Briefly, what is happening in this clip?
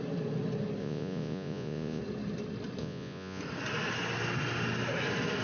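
1999 Ford F-350's 7.3-litre Powerstroke turbo-diesel V8 heard from inside the cab while driving, a steady engine drone under road noise.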